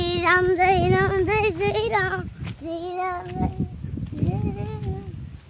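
A young child singing in a high voice, holding long wavering notes in three phrases, the first the longest, with short breaks between them.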